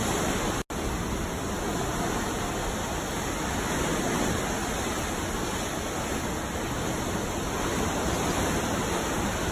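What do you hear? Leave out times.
Ocean waves.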